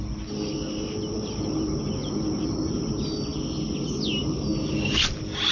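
Pond-side ambience: a steady high insect drone with a few short down-slurred bird calls over a low steady hum. Two sharp clicks stand out, one just after the start and one near the end.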